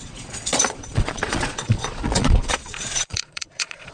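Keys jangling with many irregular sharp clicks and a few dull thumps as someone gets into the driver's seat of a car; the engine is not running.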